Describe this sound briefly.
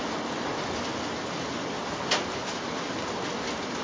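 Steady rain falling and pattering on surfaces.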